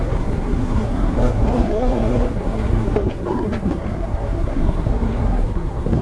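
Bajaj Pulsar RS200 motorcycle riding along, its engine under a heavy rush of wind on the microphone, with a short pitched sound about a second in.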